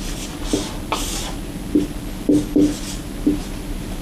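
Marker drawing on a whiteboard: a run of about six short, faint taps and strokes as the pen touches down and draws lines, with a brief squeak about a second in.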